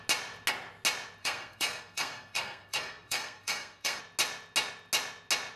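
Hammer striking the steering knuckle around a rusted-in tie rod end stud in a steady rhythm, about three blows a second, each with a short metallic ring. It is shocking loose a tie rod end seized by corrosion.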